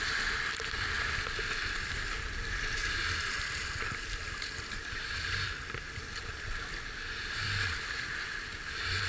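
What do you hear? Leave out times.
Rushing white water of a river rapid heard from a kayak.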